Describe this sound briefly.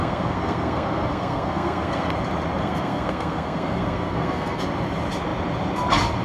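Metro train running into the station and standing at the platform: a steady rumble and hiss.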